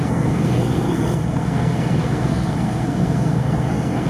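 A vehicle engine running steadily: a low, even hum with no change in speed.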